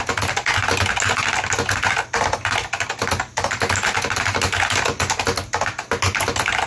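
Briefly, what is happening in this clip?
Continuous typing on an Apple Extended Keyboard II with salmon Alps SKCM switches and Apple Alps keycaps: a dense run of key clacks.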